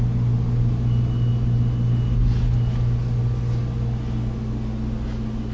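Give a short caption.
A steady low mechanical hum.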